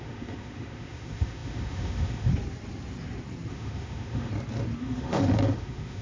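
Handling noise as the wooden lid of an Asian honey bee (Apis cerana) hive box is taken off: a few soft knocks over a low steady rumble, with one short, louder sound about five and a half seconds in.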